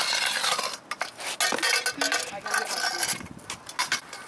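Stunt scooter grinding a concrete ledge: a rush of metal scraping on concrete, then a string of sharp metallic clacks and knocks as the deck and wheels come down and roll on.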